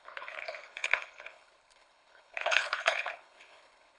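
Two bursts of close-miked crackling and clinking: crunchy chewing, then ice cubes clinking in a glass of iced soda as it is picked up.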